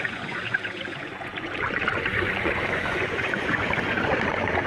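Underwater ambience around scuba divers: a steady watery hiss full of faint crackles, a little louder in the second half.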